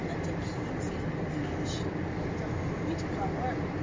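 Steady low rumble of a car driving, heard from inside the cabin: engine and road noise at an even level.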